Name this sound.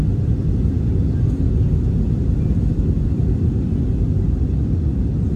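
airplane cabin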